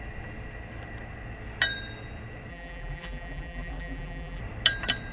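Pliers clinking metal on metal against the outboard propeller's nut and hub: one sharp clink about two seconds in, then a quick run of five near the end, each ringing briefly.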